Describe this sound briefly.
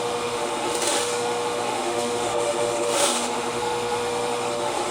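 Steady hum of a Jontex JT-8500 industrial sewing machine's motor.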